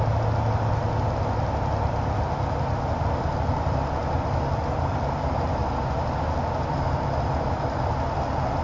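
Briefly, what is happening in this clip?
Steady drone of a Sonex Waiex's Corvair 3.0 air-cooled flat-six engine and propeller heard inside the cockpit during a descent.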